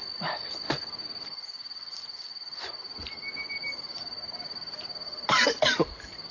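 A man coughing and spluttering in a few sharp bursts a little past halfway, two loud ones then two smaller, after biting into a sour, unripe green orange.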